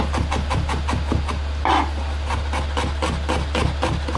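Kitchen knife slicing onion on a bamboo cutting board: quick, even strokes, several a second, each blade stroke ending in a tap on the wood. One knock a little over one and a half seconds in is louder than the rest.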